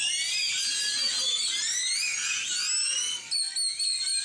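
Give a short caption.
A large gathering of birds calling all at once at sunset: a loud, dense evening chorus of many overlapping high chirps and whistles that slide up and down, with no let-up.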